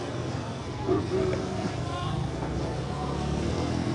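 Motorcycle engine idling with a steady low hum, and a brief voice calling out about a second in.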